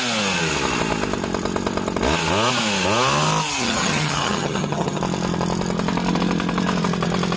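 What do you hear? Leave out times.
Stihl 009 36cc two-stroke top-handle chainsaw, just started with the choke on, running in the hand.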